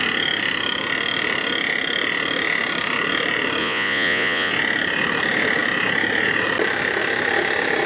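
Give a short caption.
Heavy construction machinery running steadily: a continuous mechanical noise with a steady high whine over it.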